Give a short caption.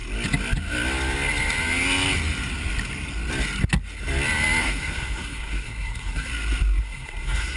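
Off-road dirt bike engine revving up and down as it is ridden hard along a rough trail, over heavy wind rumble on the microphone and sharp knocks from the bumps.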